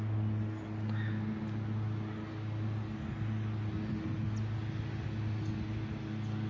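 A running engine's steady low hum with a few overtones, swelling and easing slightly in strength.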